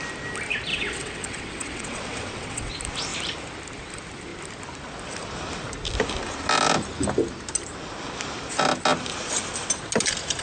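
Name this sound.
boat deck knocks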